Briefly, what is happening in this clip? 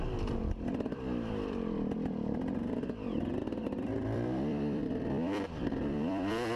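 2003 KTM 250 SX two-stroke motocross engine, heard from the rider's helmet, revving up and falling back again and again as the rider accelerates, shifts and rolls off the throttle around a dirt track. Wind rush and the clatter of the bike over bumps run underneath.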